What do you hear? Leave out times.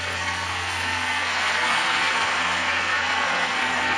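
Train of 12-series passenger coaches behind an EF60 electric locomotive rolling slowly past.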